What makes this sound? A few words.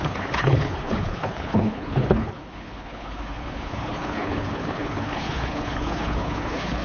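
scrap metal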